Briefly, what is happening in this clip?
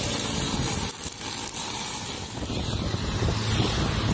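Petrol brush cutter running steadily at working speed, its nylon line cutting grass and weeds, with motorcycles passing on the road.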